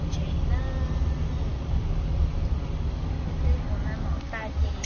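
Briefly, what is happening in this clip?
A car driving on the road, heard from inside the cabin.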